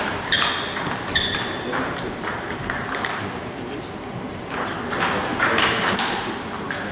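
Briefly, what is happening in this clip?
Table tennis balls clicking against tables and bats, many light irregular taps.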